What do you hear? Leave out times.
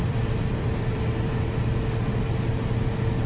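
Steady engine drone and road noise heard from inside a vehicle's cab while it drives along a highway, with a constant low hum and a fainter steady tone above it.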